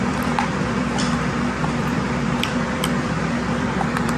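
Blue-and-gold macaw chewing a toy duck with its beak: scattered sharp clicks and ticks at irregular intervals, the loudest about half a second in.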